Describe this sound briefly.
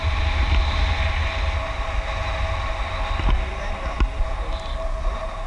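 Wind buffeting the camera's microphone in flight under a tandem paraglider.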